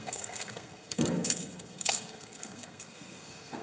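Metal chains of a thurible clinking in several short jingles as it is swung, the loudest about a second in: the incensing of the Gospel book before it is read.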